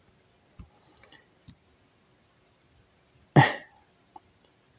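A few faint clicks, then one short cough-like sound from a man about three and a half seconds in.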